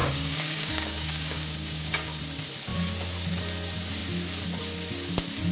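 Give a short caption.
Strips of spring onion and green and red pepper sizzling in hot oil in a non-stick wok, stirred with a wooden spatula that clicks and scrapes against the pan now and then.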